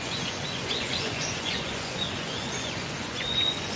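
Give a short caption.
Small birds chirping, with short high calls scattered throughout over a steady background hiss.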